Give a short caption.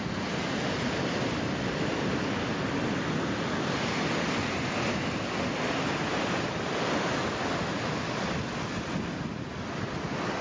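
Surf breaking and washing up the beach: a steady rushing hiss that swells now and then, with wind buffeting the microphone.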